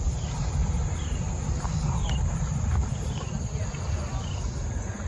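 Outdoor insect chorus: a steady faint high buzz with short falling chirps repeating about every half second, over a low rumble.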